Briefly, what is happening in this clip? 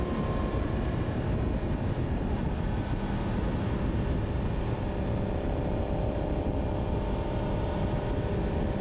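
Yamaha MT-10 motorcycle's inline-four engine running steadily on the move, under a heavy rush of wind.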